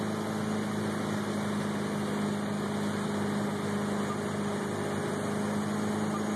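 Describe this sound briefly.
A ski tow boat's engine running steadily at towing speed, a constant low drone, over the steady rush of water and spray.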